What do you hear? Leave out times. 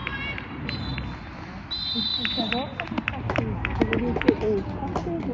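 Outdoor sound of a football match in play: distant players calling out.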